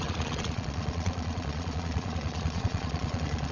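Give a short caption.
Small vintage stationary engines running steadily, a rapid even chugging of exhaust beats.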